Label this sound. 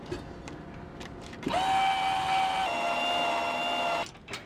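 electric motor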